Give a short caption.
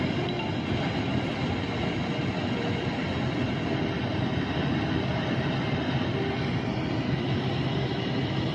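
Engine and propeller of a small high-wing propeller plane droning in flight, heard from inside the cabin: a loud, steady noise with a low hum under it.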